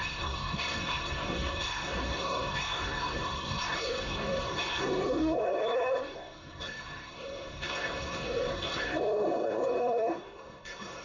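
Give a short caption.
Steam locomotive passing with a passenger train, its chime whistle blowing long, long, short, long (the grade-crossing signal).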